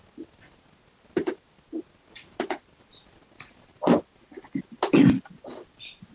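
Scattered faint clicks and rustles of small handling noises picked up by a video-call microphone, with two louder short noises about four and five seconds in.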